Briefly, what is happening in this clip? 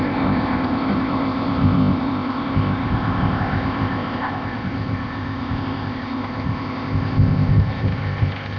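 Gasoline walk-behind snowblower engine running steadily under load as the machine cuts through packed snow and throws it aside.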